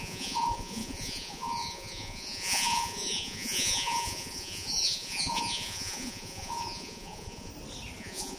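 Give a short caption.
Many small birds chirping and calling in the trees, a dense mix of short high chirps, with a lower short note repeating over and over.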